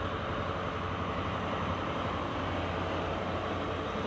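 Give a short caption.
DB class 218 diesel-hydraulic locomotive's V12 engine running steadily as it draws near and passes at walking pace with a double-deck train.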